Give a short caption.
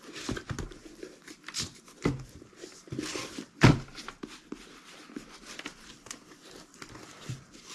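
Fingers rubbing conditioner into a leather work boot, with rustling and crinkling of the paper sheet under the boot as it is handled. A few dull bumps stand out.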